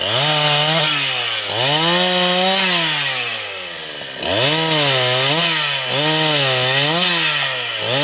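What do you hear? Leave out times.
Hyundai H865 two-stroke petrol chainsaw, revved up and let back down again and again while cutting firewood logs.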